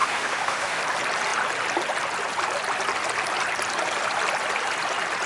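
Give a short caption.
Steady splashing of a sheet-flow spillway waterfall pouring into a koi pond.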